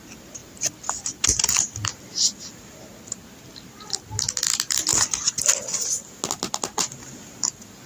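Paper and card being handled: short crisp rustles and taps as a small handmade paper box is opened and folded back, with a quick run of clicks near the end.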